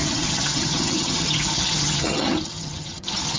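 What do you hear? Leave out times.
Prawns sizzling and crackling in hot vegetable oil in a metal wok.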